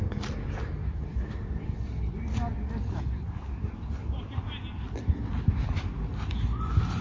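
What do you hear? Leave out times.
Outdoor background: a steady low rumble with faint voices and a few light knocks and clicks from handling the boundary strap and its ground stake.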